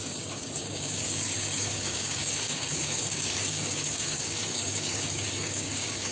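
Oil sizzling in a frying pan of sautéed onion and garlic, the hiss swelling about a second in as sliced mushrooms are tipped in from a colander.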